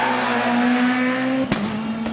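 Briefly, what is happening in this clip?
S2000 rally cars, Škoda Fabia S2000 among them, with their 2.0-litre four-cylinder engines held at high revs through corners.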